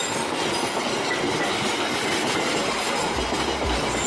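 Passenger train coaches rolling past close by: a steady loud rumble of steel wheels running over the rails.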